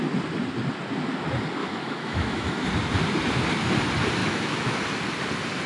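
Sea surf breaking and washing over rocks below a cliff, a steady rushing, with wind buffeting the microphone.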